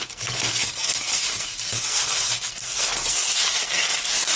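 Grey plastic courier mailer bag crinkling and crackling as it is handled and torn open.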